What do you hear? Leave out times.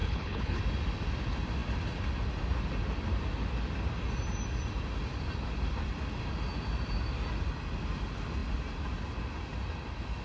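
Long freight train of covered hopper cars rolling past: a steady rumble of wheels on the rails.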